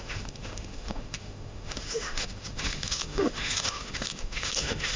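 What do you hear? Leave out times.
Cat's mouth sounds close to the microphone: irregular crunching, chewing clicks.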